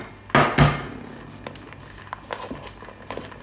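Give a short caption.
A plastic slotted spoon skims foam off snails boiling in a steel pot.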